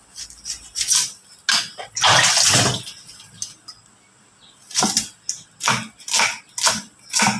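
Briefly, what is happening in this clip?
Small kitchen knife cutting small red onions on a round wooden chopping board: irregular clusters of short, sharp knocks of the blade on the wood, with quieter scraping as the skins are peeled off by hand.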